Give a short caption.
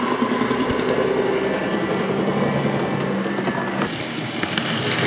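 N-scale model trains running on the layout: a steady whirr of small electric motors and wheels on the track, with scattered light clicks.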